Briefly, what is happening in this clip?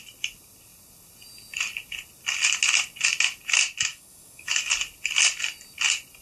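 Meilong 3x3 speedcube being turned fast during a timed solve.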